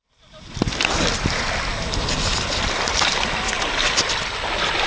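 Steady wind and shallow water washing at the shoreline, fading in from silence just after the start, with a few short sharp splashes and faint voices in the background.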